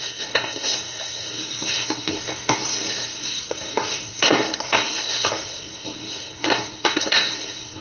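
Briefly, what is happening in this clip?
A spoon stirring chunks of potato and bell pepper in mustard paste in a steel pot, scraping and clinking against the metal in irregular strokes over a faint sizzle from the hot pan.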